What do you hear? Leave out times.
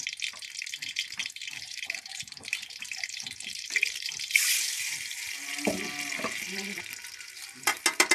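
Hot oil sizzling in a metal pot as tomato pieces and whole spices fry.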